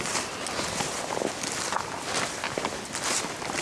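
Footsteps walking through grass: an uneven series of soft steps and rustles.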